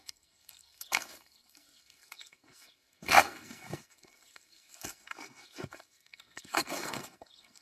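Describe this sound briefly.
Irregular knocks and clatter of objects being handled, with short scraping rustles between.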